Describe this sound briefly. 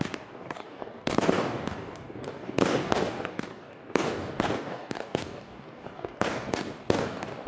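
Consumer firework cake (multi-shot battery) firing shot after shot.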